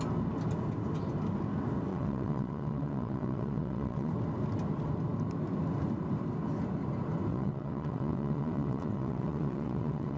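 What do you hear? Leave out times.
Steady cabin rumble inside a Boeing 737-800 rolling along the runway after landing: its CFM56-7B engines and its wheels on the runway surface, with faint clicks and rattles over it.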